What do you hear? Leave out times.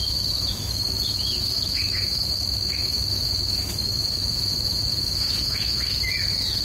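A steady high-pitched insect drone with a faint pulse, like crickets.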